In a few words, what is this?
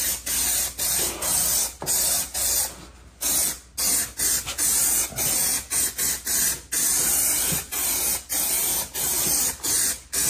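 aerosol spray can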